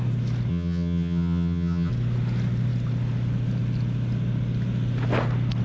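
A steady low mechanical hum, with one brief noise about five and a half seconds in.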